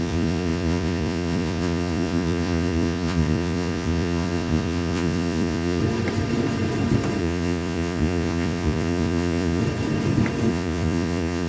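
Steady mechanical hum of a machine running, with a few faint scattered ticks as a wrench turns a bolt by hand to draw up and flare a rivnut in sheet metal.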